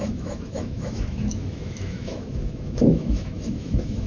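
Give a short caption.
Graphite pencil drawing lines on a sheet of drawing paper: a run of light scratching strokes.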